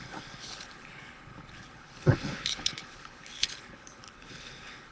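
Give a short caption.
Metal climbing hardware clinking: carabiners and gear knocking together in scattered clicks and clanks, with some rustling.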